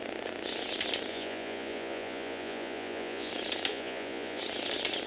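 Small electric motors driving the plastic gear train of a motorised Lego Technic 8265 loader: a steady whir, broken three times by short bursts of higher-pitched gear rattling and clicking.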